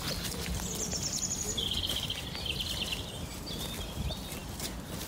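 Sheep cropping grass close by, a stream of short tearing clicks and rustles, with a louder rustle just before the end. A songbird sings two quick trilled phrases in the background, the first higher, the second lower and longer.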